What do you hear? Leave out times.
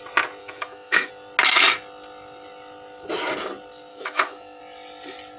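Small tools and a charger circuit board being handled and set down on a wooden desk: a handful of light clicks and knocks.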